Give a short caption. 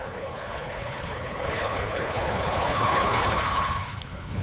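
CRRC Bison electric locomotive passing at speed.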